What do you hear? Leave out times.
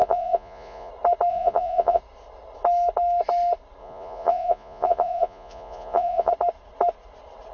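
Morse code (CW) from a Penntek TR45L ham transceiver: a single steady tone keyed in dots and dashes over receiver hiss, with clicks at the keying edges. It sends in groups.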